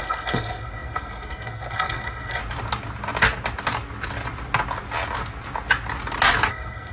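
Hard plastic toy parts being handled and fitted together, giving scattered light clicks and taps, with one sharper knock about six seconds in.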